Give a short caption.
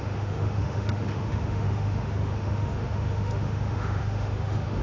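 A steady low mechanical hum, engine-like.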